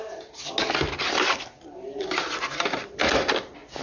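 Cardboard phone box and paper leaflets being handled: scattered light clicks, taps and rustles, with a sharper knock about three seconds in.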